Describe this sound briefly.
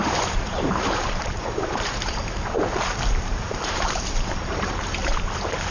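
Steady rush of a shallow, rocky creek.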